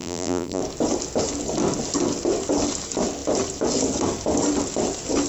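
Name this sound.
spatula stirring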